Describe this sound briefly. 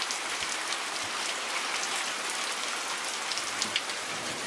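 Heavy thunderstorm rain pouring steadily.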